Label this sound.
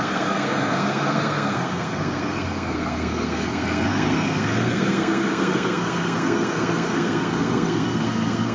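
car engine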